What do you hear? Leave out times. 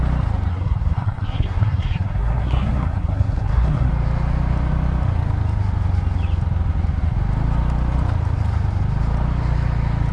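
TVS Ntorq scooter's single-cylinder engine running at low speed on a dirt track, its note rising and falling as the throttle is opened and eased.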